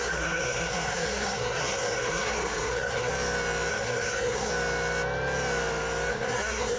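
Parkside 140 W bench disc sander's motor running with a steady whine that wavers slightly in pitch as a piece of epoxy resin is held against its 7000-grit disc. The fine grit is only polishing the resin, not cutting it.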